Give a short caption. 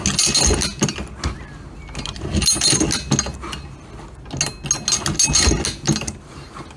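Belt filling machine (Maxim .303 Mark II) being worked, its pawls and gears clicking while brass cartridges clatter through the feed block into the canvas belt.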